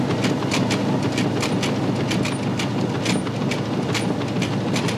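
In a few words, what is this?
printing press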